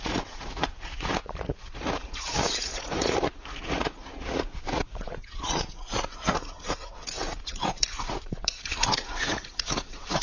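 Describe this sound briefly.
Crushed ice being scooped with a metal spoon from a glass bowl and crunched in the mouth: a steady run of close, sharp crackles and scrapes.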